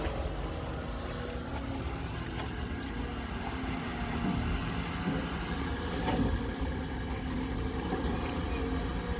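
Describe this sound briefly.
Diesel engine of heavy equipment running steadily, heard from inside a machine's cab, with a few light clicks and knocks of machinery.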